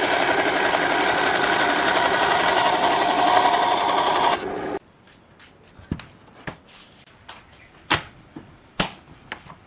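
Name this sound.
band saw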